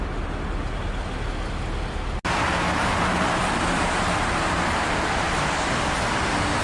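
A steady low rumble, then, after a sudden cut about two seconds in, road traffic: steady tyre hiss and engine hum from cars and a dump truck passing on a multi-lane highway.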